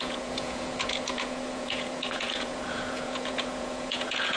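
Typing on a computer keyboard: faint, irregular key clicks in short runs, over a low steady hum.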